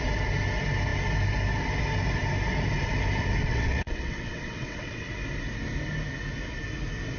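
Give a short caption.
Steady roaring rumble of the gas burner firing under a large pulao cauldron.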